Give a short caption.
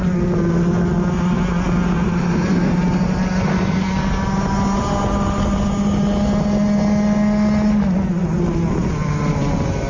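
Racing kart engine heard onboard at full throttle.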